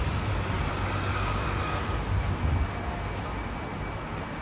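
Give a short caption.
Urban street ambience: a steady low rumble of distant city traffic with a faint steady high-pitched tone running through it.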